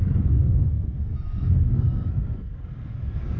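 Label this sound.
variometer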